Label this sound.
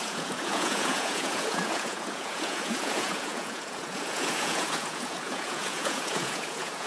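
waves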